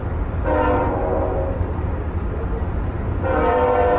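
Diesel locomotive air horn sounding two faint blasts of a several-note chord: a short one about half a second in, and a longer one that starts near the end and keeps going. A steady low rumble runs underneath.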